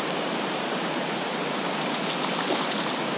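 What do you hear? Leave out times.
Fast creek current rushing over riffles: a steady, even rush of water, with a few faint clicks.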